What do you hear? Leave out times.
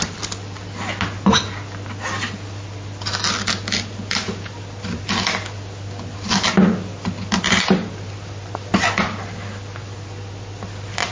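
A sharp kitchen knife cutting through and prying off the shell of a boiled king crab leg on a plastic cutting board.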